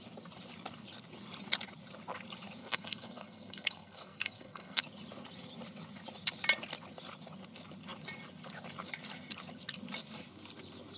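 People eating: chewing, with scattered sharp clicks of chopsticks and spoons against stainless steel rice bowls.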